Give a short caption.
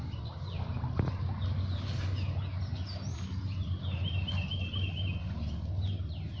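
Birds calling.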